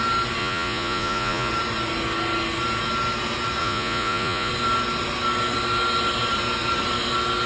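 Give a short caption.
Electric rotary polisher with a black foam finishing pad running steadily across a painted car door, a constant high motor whine. This is the final polishing pass with a swirl-and-light-scratch remover polish.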